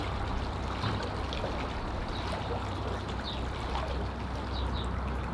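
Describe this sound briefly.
Steady rushing noise of wind and river water, with a few faint, short high chirps scattered through it.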